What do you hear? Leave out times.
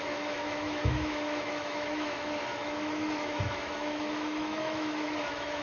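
High-speed countertop blender puréeing leftover salad and liquid into soup.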